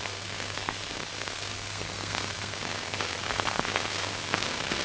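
Steady hiss and low hum from an old film soundtrack, with scattered faint crackles and clicks.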